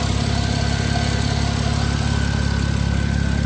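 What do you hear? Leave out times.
BMW 335i's turbocharged inline-six engine idling steadily, with a steady high-pitched whine over the low engine hum.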